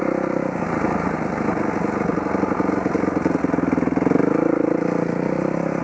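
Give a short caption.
Dirt bike engine running under load.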